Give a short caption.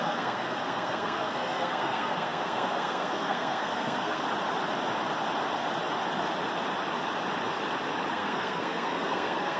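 Rocky mountain creek rushing over boulders and small rapids: a steady, even rush of water.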